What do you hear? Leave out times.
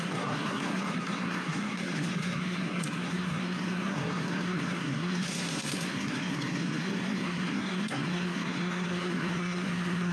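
Garbage truck engine running at a steady pitch.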